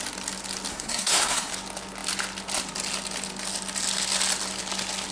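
Clear plastic bag around a plastic model kit's parts sprues crinkling as hands tear it open, with one sharp snap about a second in. A faint steady low hum lies underneath.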